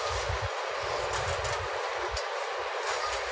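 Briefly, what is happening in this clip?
Cabin ambience of a Sapporo streetcar A1100-series 'Sirius' low-floor tram standing still: a steady hum with a low rumble from the car's equipment.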